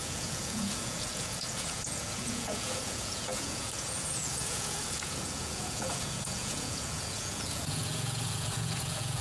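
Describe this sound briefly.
Potato slices sizzling in a large flat pan over a wood fire, with light clicks and scrapes of chopsticks turning them.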